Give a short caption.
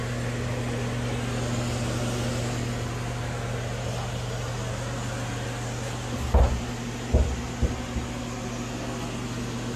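A fan running with a steady low hum over a soft hiss.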